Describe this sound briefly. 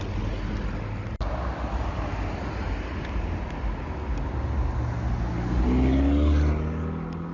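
Cars and supercar engines on a city street.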